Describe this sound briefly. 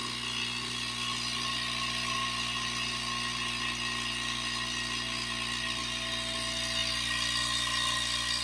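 Newly replaced vibratory pump of a La Piccola Cecilia espresso machine running on test, filling the steam boiler with water: a steady buzzing hum that switches on suddenly and keeps on without a break.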